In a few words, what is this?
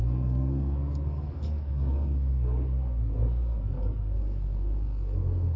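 car engine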